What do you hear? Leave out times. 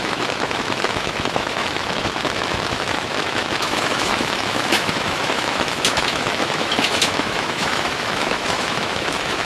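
Steady rain falling on the tent fabric, heard from inside the tent, with scattered heavier drops ticking.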